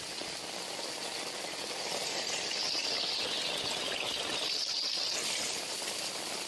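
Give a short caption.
Heavy rain falling steadily, a dense even hiss of water.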